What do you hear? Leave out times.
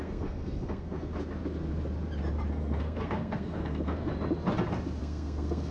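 Volvo excavator's diesel engine running steadily with a deep drone, overlaid with frequent irregular knocks and clatter as it rakes up citrus trees.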